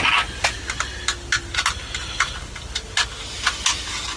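Small sharp plastic clicks and taps, about ten at irregular spacing, the loudest near the start: a van's interior light fitting being handled as its wiring plug is unplugged.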